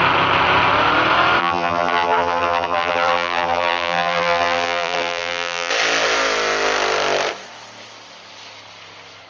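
Holden Commodore drag car's engine at full throttle down the strip, its pitch climbing, dipping once about four seconds in and climbing again. About seven and a half seconds in, the sound drops away abruptly to a much quieter level.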